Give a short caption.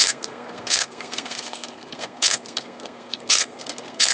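Cordless nail gun firing nails into a wooden frame.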